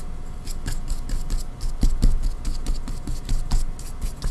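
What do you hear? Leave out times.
A flat paintbrush dabbing and stroking acrylic paint on paper and on a palette, a run of irregular scratchy brushing sounds and small taps.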